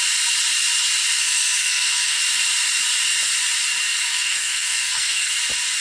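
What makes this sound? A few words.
hiss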